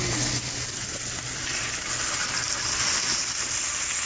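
Steak searing in a hot cast iron frying pan, a steady sizzle.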